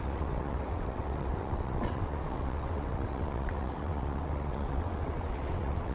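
Outdoor woodland ambience: a steady low background rumble with faint, short, high bird chirps scattered through.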